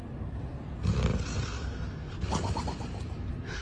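A sleeping dog snoring.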